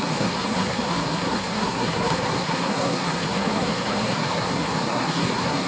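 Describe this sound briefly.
Steady low background hum with hiss.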